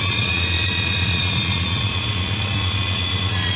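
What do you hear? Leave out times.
High-speed spindle of a KERN 1016 CNC milling machine running with a high, many-toned whine.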